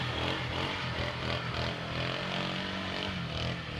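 ATV engine revving under load as the four-wheeler churns through a mud hole, its pitch rising and falling.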